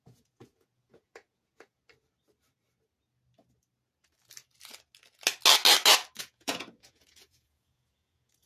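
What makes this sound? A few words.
packing tape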